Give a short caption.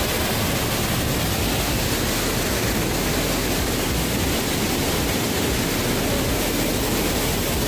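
Waterfall pouring over rocks: a steady, even rush of falling and splashing water.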